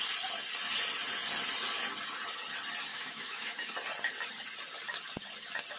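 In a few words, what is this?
frying food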